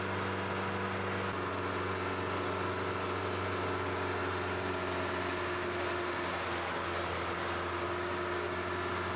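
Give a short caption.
Vehicle engine running with a steady hum, heard from the vehicle carrying the camera.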